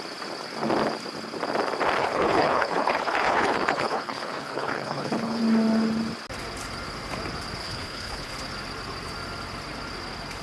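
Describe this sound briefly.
Dry mix pouring from a bulk bag into a repair pit with shovels working it, a rushing hiss that swells and fades.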